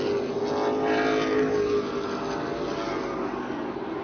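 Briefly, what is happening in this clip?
Virginia Racer division stock cars racing around an asphalt short-track oval: a continuous engine drone that swells and falls as cars go past.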